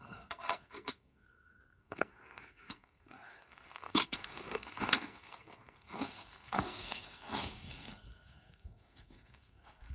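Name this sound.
brushwood fire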